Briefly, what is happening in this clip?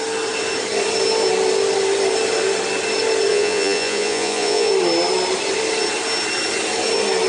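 Hoover Elite Rewind upright vacuum cleaner running steadily, a motor whine over a rushing hiss, as it vacuums.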